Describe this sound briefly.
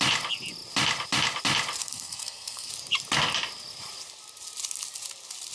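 Edited sound collage of short chopped loops.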